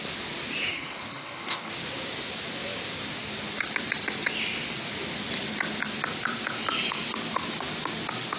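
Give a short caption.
Two runs of sharp clicks against a quiet background.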